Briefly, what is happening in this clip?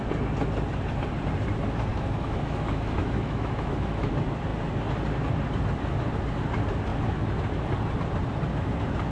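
Miniature steam train running steadily along its track, heard from a riding car: a continuous rumble of wheels on rail with light clicks over the rail joints.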